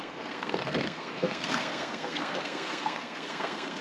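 Becalmed 1965 Alberg 30 sloop rocking gently on a glassy sea: a steady soft hiss, which sounds like low radio static, with scattered light knocks and water sounds as the boat bobs.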